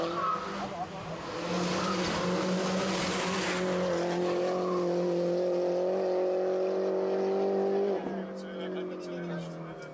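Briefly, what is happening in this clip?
Mini Cooper S race car's turbocharged four-cylinder engine revving hard, its pitch climbing and dropping again and again through gear changes.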